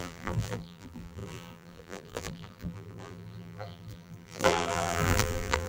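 VW Voyage's engine started: a few faint clicks, then about four and a half seconds in the starter cranks and the engine catches and keeps running.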